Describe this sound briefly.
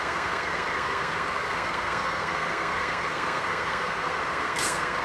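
JNR DD51 diesel-hydraulic locomotive's twin V12 diesel engines running steadily at idle while the locomotive stands.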